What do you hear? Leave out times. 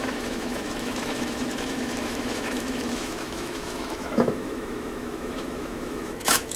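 Chef's knife chopping chili peppers and scallions on a wooden cutting board.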